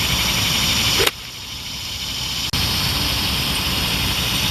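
A golf iron striking the ball once, a single sharp crack about a second in, over a steady low rumble of background noise that briefly drops away just after the strike.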